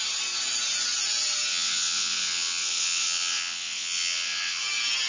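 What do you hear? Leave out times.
Hand ratchet wrench clicking as a bolt on the heat press frame's bearing mount is tightened.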